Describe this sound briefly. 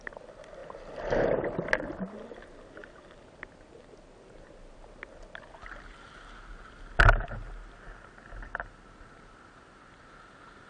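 Water sloshing and rushing around an underwater camera mounted on a speargun as it moves through shallow water and comes up through the surface.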